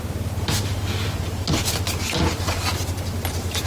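Light clicks and taps of fabric strap connectors with metal rectangle rings being handled and set down on a cutting mat, the sharpest a little before halfway and another soon after. A faint low hum runs underneath.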